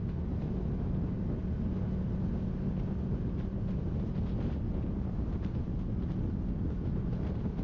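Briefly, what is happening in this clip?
Motorcycle engine running at a steady cruise, with wind buffeting the microphone.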